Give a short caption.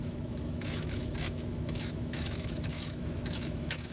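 Metal tongs clicking and scraping against a steel grill grate in quick, irregular strokes as pieces of tripe are turned, over a steady sizzle and a constant low hum.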